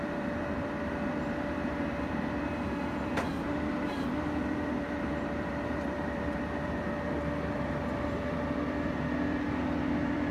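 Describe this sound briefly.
Roll-off truck's diesel engine idling with the PTO still engaged, a steady whine over the engine.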